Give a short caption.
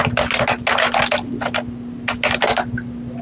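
Typing on a computer keyboard.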